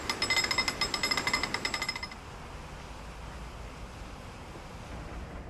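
Canal lock paddle gear being worked, its ratchet and pawl clicking rapidly in a ringing metallic clatter that stops about two seconds in. A quieter steady background hiss follows.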